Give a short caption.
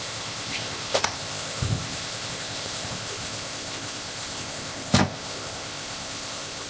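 Strips of veal sizzling steadily in a frying pan, stirred with a silicone spatula, over a steady low hum.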